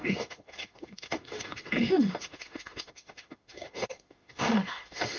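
Close-up eating sounds: noodles and vegetables being slurped and chewed, with small wet mouth clicks. A short hummed voice sound comes about two seconds in, and a louder sharp slurp about four and a half seconds in.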